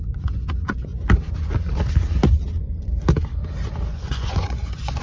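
Cardboard CD packaging being handled: rubbing and rustling with a few sharp taps, the loudest about a second in, over a steady low rumble.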